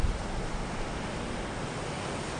Chesil Beach 2pm 11-05-14